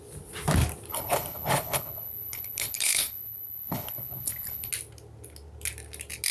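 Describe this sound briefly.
Battling tops clacking against each other and rattling on the hard plastic stadium floor and walls: irregular sharp clicks and knocks.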